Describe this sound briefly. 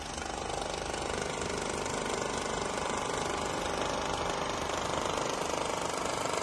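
Industrial four-side seam sewing machine running.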